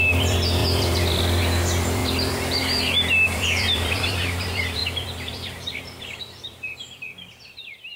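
Many small birds chirping over a low, steady hum, the whole sound fading out gradually until it is gone at the end.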